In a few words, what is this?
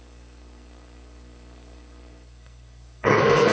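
electrical hum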